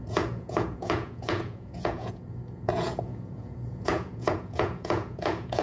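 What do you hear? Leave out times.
Kitchen knife chopping a red bell pepper on a wooden cutting board.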